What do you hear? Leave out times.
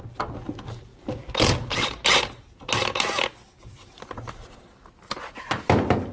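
Metal tool work on a Caterpillar D4's transmission case: clanks and clicks of hand tools on the linkage, with short runs of a cordless drill/driver.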